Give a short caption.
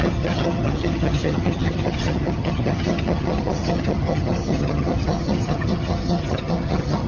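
Narrow-gauge saddle-tank steam locomotive working past with wooden carriages.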